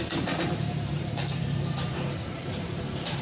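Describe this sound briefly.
Onion vadai frying in hot oil with a light sizzle, while a wire mesh strainer clinks and scrapes against the aluminium kadai as the fritters are scooped out and lifted to drain. Several sharp clicks come at uneven intervals.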